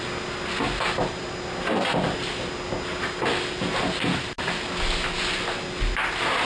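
High-heeled boots knocking on a tile floor in a few irregular steps, with a louder knock of a knee dropping to the floor near the end.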